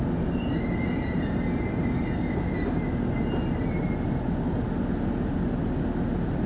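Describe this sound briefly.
Inside a KiHa E130 diesel railcar rolling slowly into a station: a steady rumble of engine and running gear.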